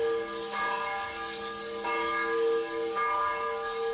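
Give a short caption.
Church bells ringing.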